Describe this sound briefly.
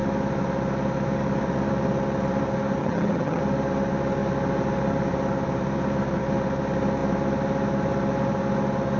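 Cessna 172S's four-cylinder Lycoming engine and propeller droning steadily, heard from inside the cabin.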